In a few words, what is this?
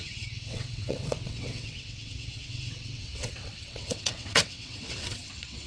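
wooden stakes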